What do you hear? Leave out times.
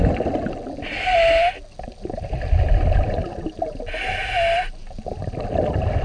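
A swimmer's breathing, heard underwater.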